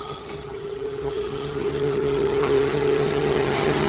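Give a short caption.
Electric motor of a workshop power tool running with a steady hum, its whir growing gradually louder.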